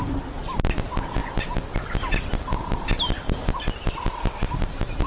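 Waterhole wildlife calling: a short phrase of calls repeats about once a second over a steady background of fine clicking. A single higher bird note sounds about halfway through. The sound cuts out for an instant just under a second in.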